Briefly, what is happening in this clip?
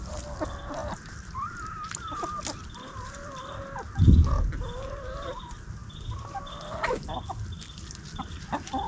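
A flock of chickens, hens and a rooster, clucking and calling on and off, many short bird calls overlapping.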